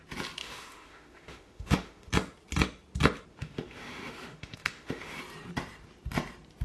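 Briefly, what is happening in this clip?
Kitchen utensils clinking and striking against a bowl and dishes.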